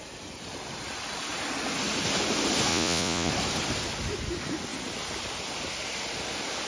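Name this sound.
ocean waves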